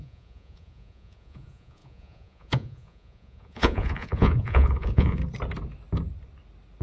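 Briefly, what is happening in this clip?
Master Lock dial combination padlock being yanked down again and again on sticks wedged in its shackle, rattling and knocking against a metal gate latch: repeated attempts to pull it open.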